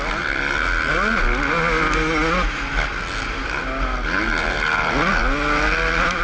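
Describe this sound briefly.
Motocross dirt bike engine revving hard and falling off again and again as the rider shifts and brakes through the track, heard close up from a camera on the bike, with a constant low wind rumble on the microphone.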